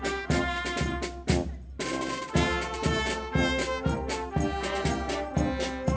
Court-St.-Étienne, Belgique - Fanfare
During the annual feast of Court-St-Etienne, the local fanfare is playing, walking in the streets. This is called : La fanfare de Dongelberg.
Court-St.-Étienne, Belgium, 11 June, ~11:00